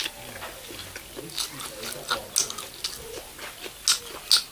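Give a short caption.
Close-up chewing and biting of corn kernels off the cob, with short sharp crunches.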